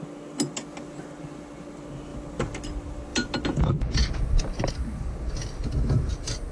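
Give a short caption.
Hand tools on a sailboat's propeller shaft coupling.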